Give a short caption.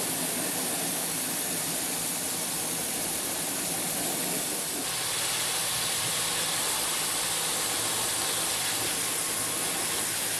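Dry ice blasting gun firing a continuous loud hiss of compressed air and dry ice pellets against the car's underbody, stripping undercoating.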